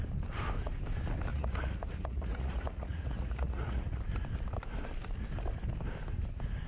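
Wind buffeting the microphone and a mountain bike's tyres rumbling over a dirt trail at speed, with frequent short rattles and knocks from the bike over the bumps.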